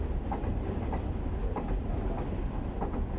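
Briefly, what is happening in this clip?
JR KiHa 147 diesel railcar running along the line: a steady low rumble of engine and wheels.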